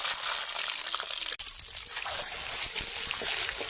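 Boiled, peeled eggs sizzling in hot oil in an iron kadai. A few short knocks of a metal spatula against the pan come in the second half.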